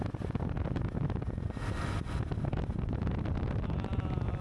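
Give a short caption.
Heavy wind buffeting a camera microphone as a rider speeds down a long, fast zip line, a steady loud rush with a faint high whine coming and going.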